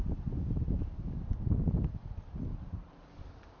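Wind rumbling and buffeting on a handheld camera's microphone, an irregular low rumble that eases off about three seconds in.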